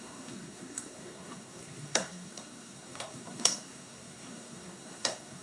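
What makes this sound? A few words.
band loom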